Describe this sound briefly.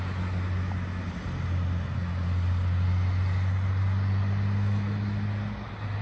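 Road traffic passing on a wet road: tyre hiss under a low, steady engine drone from a heavy vehicle such as a concrete mixer truck.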